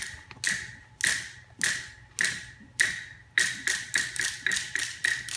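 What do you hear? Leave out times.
A wood block struck with a beater, playing a steady beat alone.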